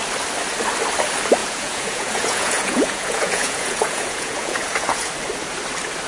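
Shallow forest stream running over stones and a small waterfall: a steady rush of water with a few short rising plops.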